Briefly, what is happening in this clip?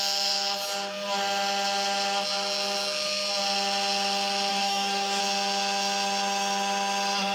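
CNC router spindle carving a flower-and-leaf relief into an MDF panel with a small tapered bit: a steady high whine of several tones over the hiss of the cut.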